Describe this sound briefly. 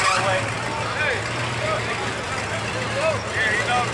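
Car running slowly with a steady low engine hum while people talk around it.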